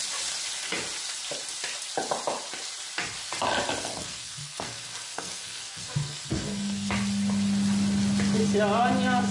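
Chopped onions sizzling as they fry in hot oil in a frying pan, with short knocks and scrapes of a spoon stirring them. A steady low hum comes in about two-thirds of the way through.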